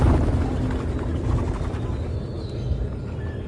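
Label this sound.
knock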